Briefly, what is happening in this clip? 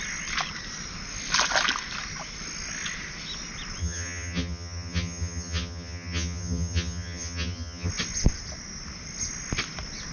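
Rural outdoor ambience: a steady high drone of insects with a pulsing chirp pattern, and short bird calls scattered throughout. A few knocks and rustles come from work close by.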